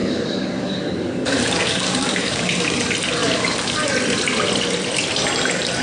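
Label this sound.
running water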